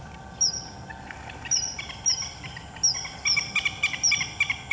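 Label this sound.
kingfisher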